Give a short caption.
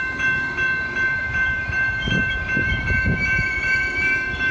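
Metra bilevel commuter train rolling past, with rumbling wheels on the rails, while a grade-crossing warning bell keeps ringing.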